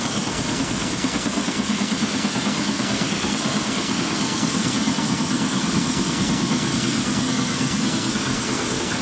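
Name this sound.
grain auger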